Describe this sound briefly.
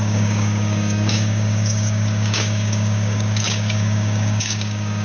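Tigercat tracked harvester's diesel engine running steadily at a constant pitch as the machine crawls onto a low-loader trailer, with frequent sharp metallic clanks of its steel tracks on the ramps and trailer deck.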